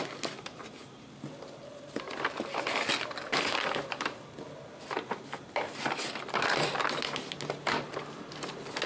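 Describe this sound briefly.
Paper of a handmade gift bag being folded back and forth by hand into fan pleats.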